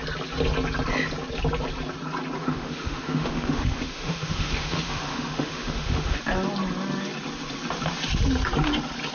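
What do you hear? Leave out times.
Granulated sugar pouring in a steady stream from a paper bag into a glass jar of juice: a continuous sandy hiss like running water.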